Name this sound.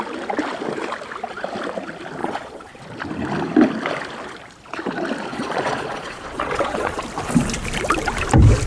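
canoe paddling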